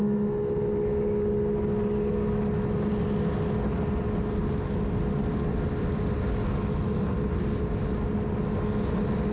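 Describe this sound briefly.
Sea-Doo RXP-X 300 jet ski's supercharged Rotax 1630 engine running under throttle over a steady rushing noise, with a high whine.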